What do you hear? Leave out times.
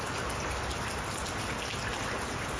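Steady rain falling: an even hiss with a few louder individual drops ticking now and then.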